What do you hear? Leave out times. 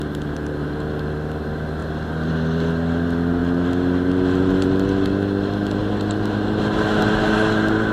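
Sport motorcycle engine accelerating.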